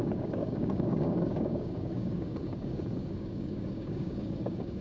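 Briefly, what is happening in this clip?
Aerotow takeoff heard from inside an ASW 27 glider's cockpit: a loud, steady rumble of the glider's wheel on the runway.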